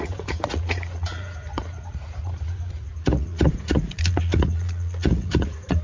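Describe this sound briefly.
Cleaver chopping chilies and garlic on a thick wooden chopping block.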